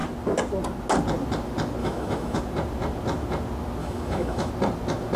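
Airsoft skirmish fire: scattered sharp ticks and clicks at an irregular pace, with one louder crack about half a second in.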